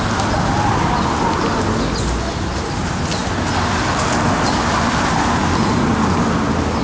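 City street traffic: a steady hum of car engines and tyres on asphalt, swelling twice as vehicles pass close by.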